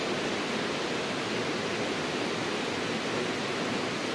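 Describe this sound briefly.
Waterfall.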